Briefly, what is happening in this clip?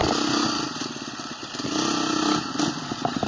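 A motor vehicle's engine running, growing louder in several swells as the throttle opens, with scattered clicks and crackle.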